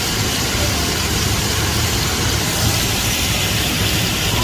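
Steady sizzling hiss of shrimp frying in oil in a pan, then of water boiling around a ceramic sake carafe warming in a pot.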